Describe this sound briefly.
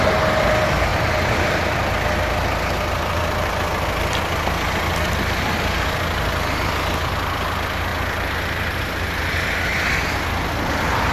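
Road traffic passing by, swelling and fading several times over a steady low rumble.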